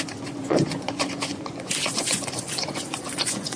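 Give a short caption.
Close-up eating sounds: crunchy biting and chewing of a tortilla wrap filled with crisp lettuce and glazed fried chicken, in irregular quiet crunches.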